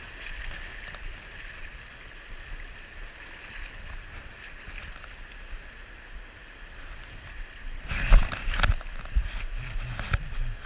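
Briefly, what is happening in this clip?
River water rushing steadily over a rocky riffle.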